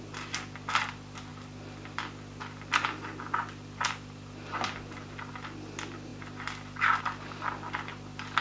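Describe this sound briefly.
Irregular small clicks and taps of wet rough opal pieces being handled, picked up and set down again by hand, some in quick clusters, over a steady low hum.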